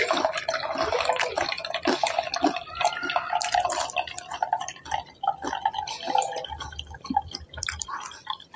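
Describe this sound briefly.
Vodka poured slowly from a glass bottle into a drinking glass.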